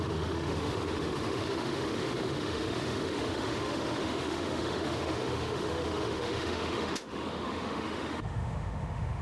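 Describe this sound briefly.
Steady, loud mechanical roar of foundry machinery, with no voices.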